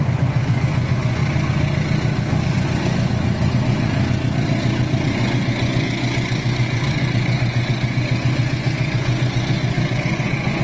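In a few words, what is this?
locomotive engine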